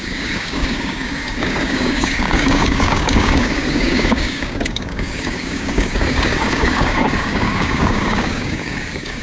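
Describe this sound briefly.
Mountain bike ridden fast down a steep dirt trail, heard close up: a constant rumble of tyres on dirt and roots, wind on the microphone, and frequent knocks and rattles from the bike as it hits bumps.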